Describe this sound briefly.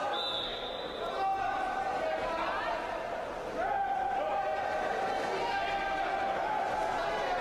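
Indistinct voices of players and spectators echoing in a large indoor pool hall.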